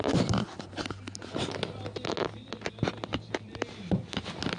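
Handling noise from a phone camera being moved about close to a tabletop: an irregular run of sharp taps and knocks with short scrapes between them.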